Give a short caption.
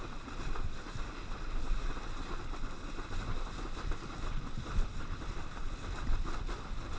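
Wind buffeting the microphone and water rushing and splashing under a kneeboard towed at speed behind a boat, a steady loud hiss with uneven gusts.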